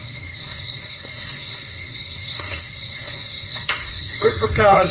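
Steady high-pitched chorus of crickets. A voice speaks briefly near the end.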